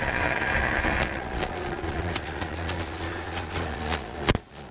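Adly RT50's 49cc two-stroke scooter engine running steadily, with crackling noise over it, dipping briefly near the end.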